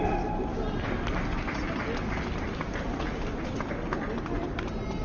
Brno city firemen streetmusic
streetmusic with firemens, dance on the street, talks in the background
4 May 2011, 10:36